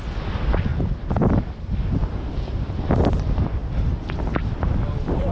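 Wind rushing over an action camera's microphone as a skier descends fast through deep powder, mixed with the hiss of skis and snow spray, and a few sharp knocks along the way.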